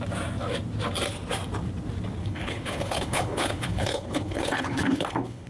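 Scissors snipping through cardboard in a run of short cuts, with cardboard being handled on a wooden table.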